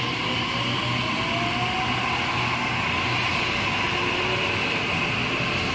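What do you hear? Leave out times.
Waratah Series 1 double-deck electric train accelerating away from a platform.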